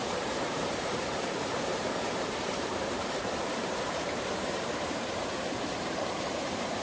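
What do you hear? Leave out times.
River water rushing steadily through and over a line of stone stepping stones in a shallow rapid.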